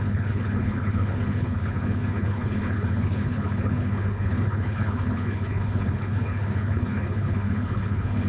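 A steady, unchanging low machine hum with a hiss over it.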